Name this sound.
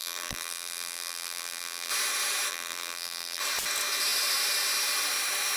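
CNC mill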